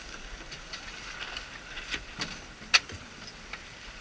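Small sailboat under way, with wind rumbling on the microphone and a steady rush of noise, broken by scattered light clicks and one sharp knock a little over two and a half seconds in.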